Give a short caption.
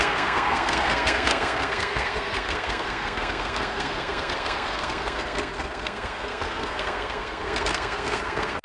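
Garden-scale model train rolling along outdoor track, heard from a camera riding on it.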